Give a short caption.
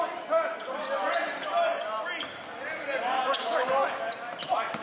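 Live gym sound at a basketball game: many indistinct overlapping voices of spectators and players, with a basketball bouncing on the hardwood court.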